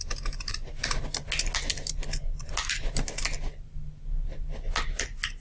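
Typing on a computer keyboard: quick runs of key clicks broken by short pauses.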